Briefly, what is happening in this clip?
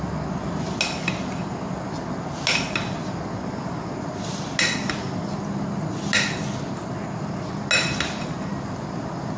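Plastic spatula mixing butter into cooked rice and knocking against a ceramic bowl.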